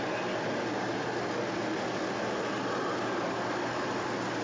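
Steady background chatter of an exhibition crowd, many voices blending into a constant murmur.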